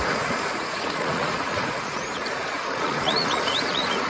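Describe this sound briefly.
Steady outdoor rushing noise.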